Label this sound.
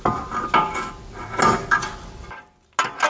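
impact wrench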